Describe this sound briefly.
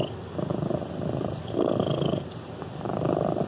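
Domestic cat purring while being stroked.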